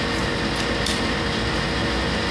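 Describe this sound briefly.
Steady room hum from a running appliance, holding a few constant tones, with a few faint clicks and rustles as paper petals are handled.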